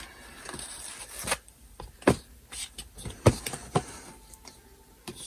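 Cardboard and plastic packaging being handled: several short knocks and taps with light rustling, the loudest knock about three and a half seconds in.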